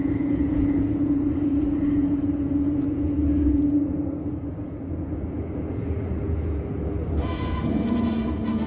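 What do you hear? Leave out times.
Bombardier Flexity Outlook tram's electrical equipment giving a steady low hum over a rumble.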